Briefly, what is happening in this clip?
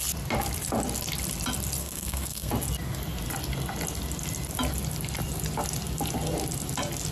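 Cashews and almonds frying in hot oil.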